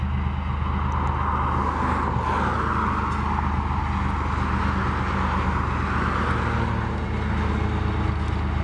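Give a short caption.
Diesel locomotive (an ALCO RSD16 repowered with a GM engine) running steadily as it hauls a train of empty hopper cars and draws closer, growing gradually louder.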